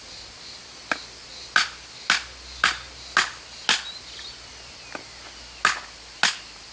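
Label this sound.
knocking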